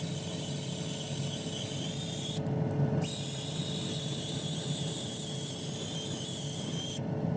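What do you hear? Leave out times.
A steady mechanical hum with a high whine, typical of a spray booth's extractor fan running.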